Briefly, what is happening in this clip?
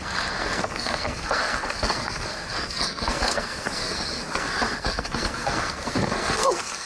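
Mountain bike descending a rocky trail at race speed: tyres rattling over rock, with rapid clatter and knocks from the chain and frame over a steady rush of noise.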